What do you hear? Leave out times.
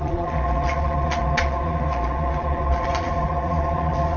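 Yokohama Municipal Subway 3000A-type train heard from inside the car while running: a low rumble from the wheels and track under a steady whine of several fixed tones from its Mitsubishi GTO-VVVF traction equipment.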